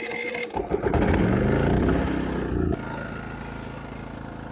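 MAXPEEDINGRODS MXR6250iE inverter generator's engine starting on full choke, catching and running up with a wavering pitch for about two seconds. About three seconds in it changes suddenly to a steady, quieter run.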